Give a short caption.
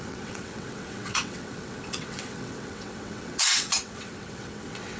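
Remington Model 742 semi-automatic rifle's action being worked by hand: a single click.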